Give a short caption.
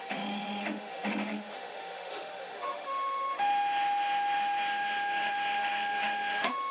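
CNC router's stepper motors driving the axes.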